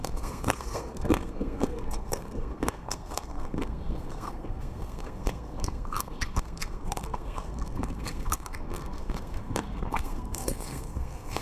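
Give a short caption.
A person biting into and chewing green cube-shaped food with a crisp crunch: a dense, continuous run of crackles and crunches.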